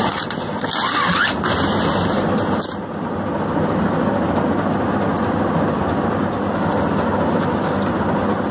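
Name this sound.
bat cover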